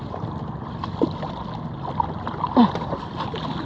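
Water lapping and gurgling against the hull of a small outrigger boat moving over calm water, with a short louder gurgle about two and a half seconds in.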